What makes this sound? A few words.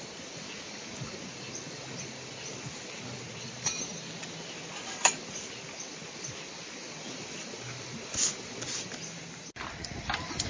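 tarp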